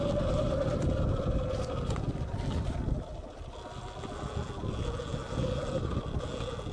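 Sur-Ron Light Bee X electric dirt bike ridden fast over a bumpy dirt trail: a steady whine from its motor and drivetrain over wind rushing on the microphone and the rumble of the bumps. The whine and rush drop off about halfway through as the bike slows, and the whine returns faintly near the end.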